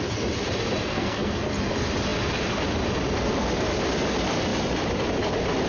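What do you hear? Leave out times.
Freight train of tank cars and boxcars passing close by, a loud, steady rattle and rumble of the cars' wheels running over the rails.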